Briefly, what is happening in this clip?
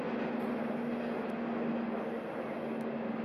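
JR West 201 series electric train pulling away, its motors giving a rising whine over the clickety-clack of the wheels on the rail joints. Later comes a steadier hum as a 201 series train runs along the tracks.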